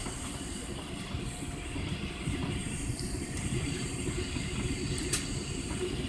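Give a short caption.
Cabin noise of an Airbus jet airliner on its takeoff roll: a loud, rattling rumble of the wheels on the runway and the engines at takeoff power.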